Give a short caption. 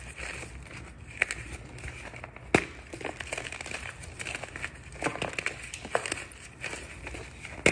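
Hands crushing a dried block of reformed gym chalk, breaking it into pieces and loose powder: irregular crunches and sharp cracks over a soft, steady crumbling of powder.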